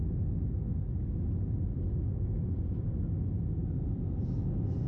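Steady low rumble of a jet airliner's engines and airflow heard inside the cabin from a window seat over the wing, during the descent to land. Two faint, brief hisses come near the end.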